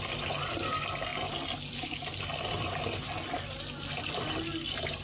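Kitchen tap running steadily into a stainless-steel sink, the water splashing over okra pods held in the hand and into a plastic container as they are rinsed.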